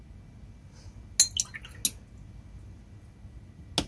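A paintbrush knocking against a water jar: three quick clinks about a second in, then one more near the end.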